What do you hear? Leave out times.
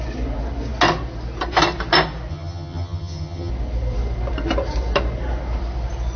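Ceramic plates and bowls clinking against each other and a glass shelf as they are handled.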